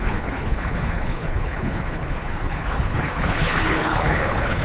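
Steady road-traffic and wind noise heard from a moving bike, with wind buffeting the microphone. Near the end, the engine tone of a nearby vehicle comes up over the rush.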